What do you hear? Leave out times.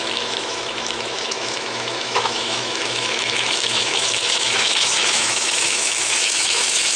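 Pork chops sizzling in melted butter in a nonstick frying pan while being butter-basted, with a few light clinks of a metal spoon against the pan.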